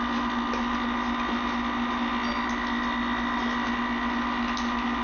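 Steady electric hum of a tabletop chocolate fountain's motor running, pumping melted cheese sauce, with a few faint clicks.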